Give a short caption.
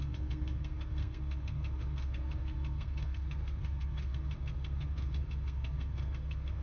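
Steady low rumble inside the cab of an electric locomotive hauling a freight train on the move.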